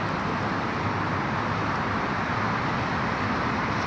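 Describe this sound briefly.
Steady road traffic noise, an even wash without breaks or rises.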